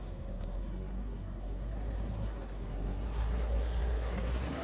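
Suzuki Jimny automatic's four-cylinder petrol engine pulling steadily in four-wheel-drive low range up a sandy, rutted climb, working harder and getting louder from about three seconds in.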